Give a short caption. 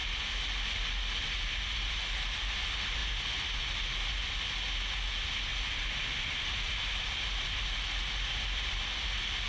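Steady wind rushing over the microphone of a camera on a motorcycle riding at highway speed, with a deep low rumble of buffeting underneath.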